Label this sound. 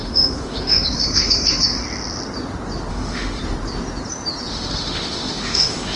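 songbird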